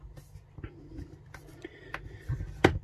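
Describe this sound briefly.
Hands handling an HP Omen X 2S laptop, with a few light clicks and taps from its case.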